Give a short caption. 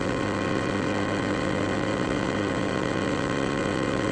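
Hot-air rework gun's blower running with a steady hum while a surface-mount resistor on the TV mainboard is heated to be changed.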